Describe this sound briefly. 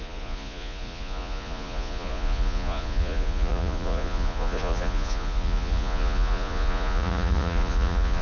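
Wind buffeting the microphone.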